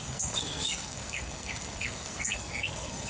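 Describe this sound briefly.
A large flock of blackbirds calling all together: a dense, continuous chatter of short squeaky chips.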